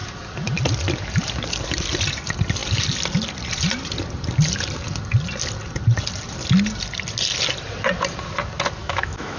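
Water poured from a plastic bottle onto the embers in a small folding wood stove (Bushbox) to put the fire out. It glugs from the bottle in repeated short rising gulps from about half a second in, with a few sharp clicks near the end.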